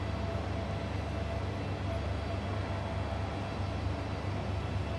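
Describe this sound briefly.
Parked diesel passenger train idling at the platform: a steady low hum with a few thin steady tones above it.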